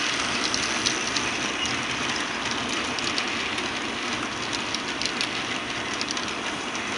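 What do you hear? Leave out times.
HO-scale model train running along the track: a steady rolling rattle of small metal wheels on the rails, with scattered light clicks.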